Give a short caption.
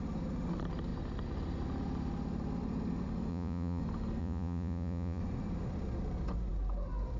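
Kawasaki VN2000 cruiser's big V-twin engine running under way.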